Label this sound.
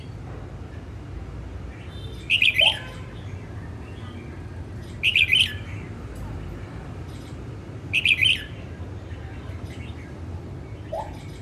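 bulbul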